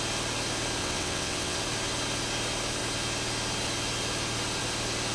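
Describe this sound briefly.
John Deere 8.1-litre marine inline-six turbodiesel running steadily at full throttle, held near 2,300 rpm under full dynamometer load (about 330 hp).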